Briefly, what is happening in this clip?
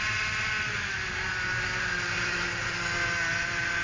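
125cc two-stroke racing kart engine at full throttle, heard from on board: the revs climb steadily along each straight and fall away sharply when the driver lifts for the corners, several times over.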